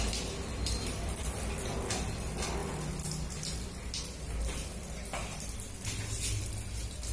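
Water trickling and dripping from a wet diamond core drill bit left in the wall with its motor stopped, over a low steady hum, with a few light clicks of handling.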